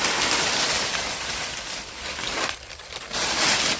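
Dry leaves and dead twigs rustling and crackling as a pile of leaf litter and brush is pushed aside by hand and trodden through, with one sharp snap about two and a half seconds in followed by a brief lull.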